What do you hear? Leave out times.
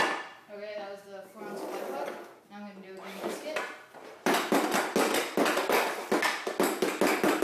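Hockey stick blade stickhandling a puck on plastic dryland flooring tiles: a rapid, continuous stream of clacks and clicks as the blade taps the puck and the tiles.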